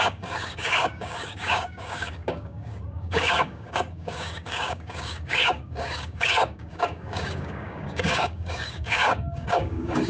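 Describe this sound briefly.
Home-made wooden hand plane shaving a thin wooden strip.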